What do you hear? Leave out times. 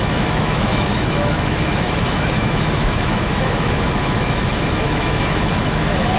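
A parked fire engine running steadily, a constant loud drone with faint steady tones in it, and indistinct voices underneath.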